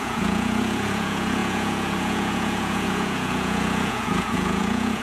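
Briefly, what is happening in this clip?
Mini tractor's small engine running hard as its rear wheel spins in deep mud, flinging it up, the sign that the tractor is stuck.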